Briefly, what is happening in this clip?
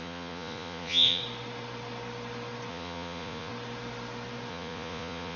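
Steady electrical hum of the nano reef aquarium's pump and filter equipment.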